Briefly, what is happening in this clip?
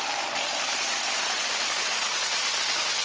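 Top fuel dragster's supercharged nitromethane-burning V8 running at a steady idle, very loud.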